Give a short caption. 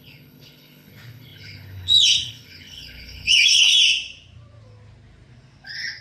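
Black-capped lories calling.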